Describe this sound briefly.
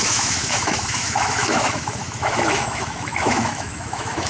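Wading and pushing through tall grass at a muddy stream's edge.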